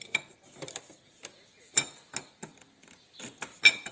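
Irregular metallic clicks and clinks from a hydraulic trolley jack's handle and release valve as the valve is turned closed, with one sharper clank near the end.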